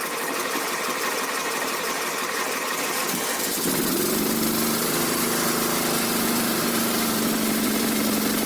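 A lawn tractor engine being cranked by its starter catches about three and a half seconds in, picks up speed and settles into a steady run. It is a cold start on choke after a year standing unused.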